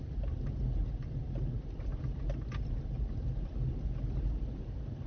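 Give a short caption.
Steady low rumble of a car driving over an unpaved, rutted dirt road, heard from inside the cabin, with a few faint clicks or rattles.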